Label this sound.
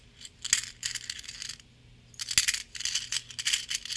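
metal gears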